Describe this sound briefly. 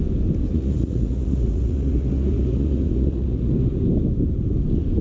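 Wind buffeting the microphone of a camera on a moving motorcycle: a loud, steady low rumble.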